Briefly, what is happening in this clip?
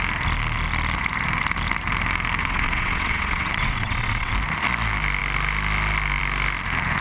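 Briggs & Stratton Animal single-cylinder four-stroke kart engines idling with the karts standing still, a loud, steady running with a shifting low end.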